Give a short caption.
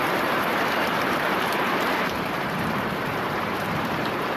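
Thunderstorm rain falling steadily.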